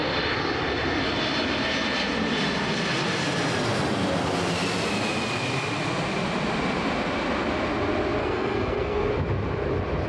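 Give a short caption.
Boeing 747-400 airliner on landing approach passing low overhead, the noise of its four jet engines growing louder.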